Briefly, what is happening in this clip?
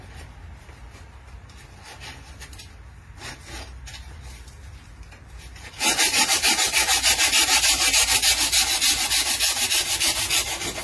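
Hand sanding of a wooden board with a sanding block.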